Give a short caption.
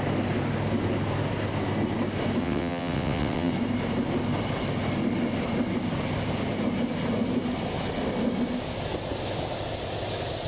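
Diesel-electric locomotive hauling a passenger train past: its engine drones steadily.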